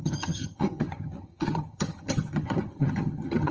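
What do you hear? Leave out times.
Clicks and taps of a multimeter and its test probes being handled while a blender's power plug is tested, mixed with a few brief high-pitched squeaks.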